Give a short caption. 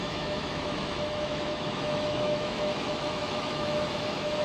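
Renfe class 447 Rodalies electric multiple unit running along the platform: a steady rumble of wheels and running gear with a steady electric whine.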